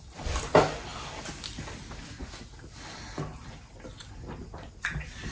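Close-up eating sounds: quiet chewing of french fries and wet mouth noises, with a sharper smack about a second in and another softer one near the end.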